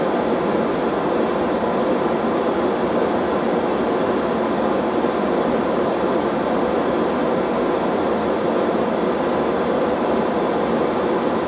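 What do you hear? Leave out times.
Steady noise test signal played through the RCF PA loudspeakers into the hall, used to measure the phase alignment between the subwoofer and the main speakers.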